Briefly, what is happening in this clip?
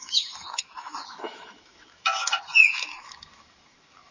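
Short bird calls, several times.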